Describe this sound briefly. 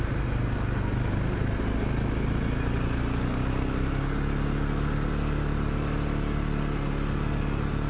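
ATV engine running steadily while riding.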